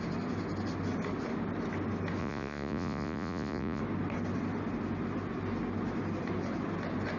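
Graphite pencil shading back and forth on paper: a soft, steady scratching with a few faint clicks, over a faint low hum.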